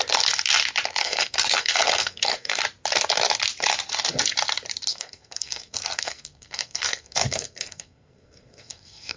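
Foil Yu-Gi-Oh booster pack being torn open by hand, its wrapper crinkling and crackling for about eight seconds. After that come a few faint rustles as the cards are handled.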